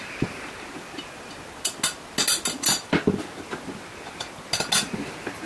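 Small metal parts (a steel bracket and screw) clinking and clicking against a plastic angle-grinder guard as they are fitted by hand: a run of sharp clicks around the middle, two more near the end, then a duller knock.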